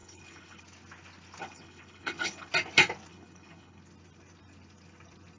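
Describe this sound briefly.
Cube steak frying in oil in a nonstick skillet, a steady low sizzle.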